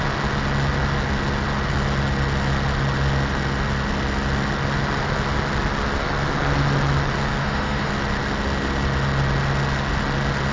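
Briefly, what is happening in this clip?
RC model Tiger Moth's motor and propeller running in flight, heard close up from a camera on board the plane over a steady rush of air noise.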